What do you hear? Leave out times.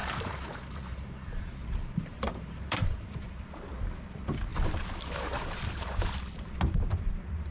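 Water sloshing and lapping against a bass boat's hull over a low steady hum, with two stretches of louder rushing noise and a few sharp knocks on the boat.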